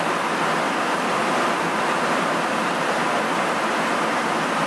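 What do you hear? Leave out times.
Steady rushing roar of airflow and jet engine noise inside a KC-135 tanker's boom operator compartment during air-to-air refueling, even and unchanging throughout.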